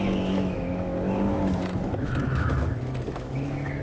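Competition car's engine heard from inside the cabin, held at steady high revs and then dropping to a lower, steady pitch about two seconds in, with tyre squeal as the car turns through the course.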